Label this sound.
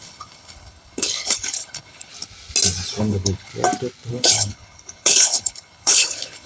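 spatula stirring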